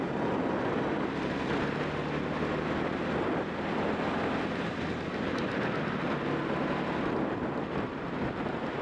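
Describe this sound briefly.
Racing kart engine running hard, heard from an onboard camera, under heavy wind noise on the microphone. The engine note rises and falls a little as the kart goes through the corners.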